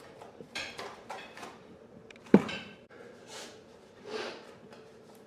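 Knife and hands working the hide of a hanging deer carcass: scattered scrapes, rustles and light clinks, with one sharp clack about two seconds in.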